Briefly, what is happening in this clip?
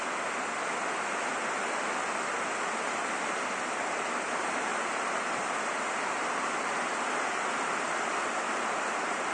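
Steady rain falling and hitting a roof, an even hiss with no let-up.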